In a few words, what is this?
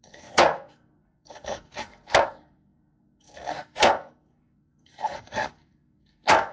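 knife chopping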